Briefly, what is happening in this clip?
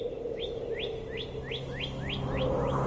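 A songbird singing a series of about ten quick rising chirps that come faster and faster, over a steady low hum.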